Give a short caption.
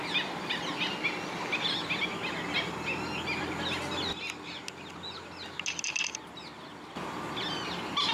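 A flock of black-winged stilts calling, with many short, sharp calls overlapping in a dense chorus.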